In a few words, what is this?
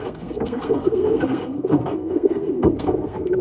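pigeon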